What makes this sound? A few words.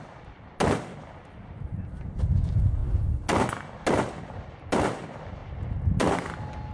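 rifle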